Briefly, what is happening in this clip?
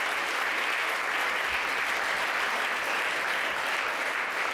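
Audience applauding.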